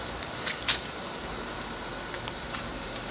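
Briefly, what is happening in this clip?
Crickets chirping steadily in a high, pulsing trill, with a few sharp clicks and knocks over it.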